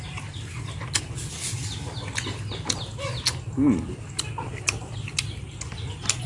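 Chickens clucking in the background over a steady low hum, with scattered short clicks; one short cluck about three and a half seconds in stands out as the loudest sound.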